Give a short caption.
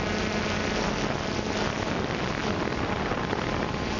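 Multirotor drone's motors and propellers running steadily, a loud buzzing drone with wind noise on the microphone, heard from the camera it carries.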